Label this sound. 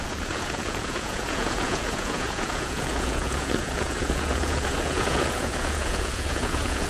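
rain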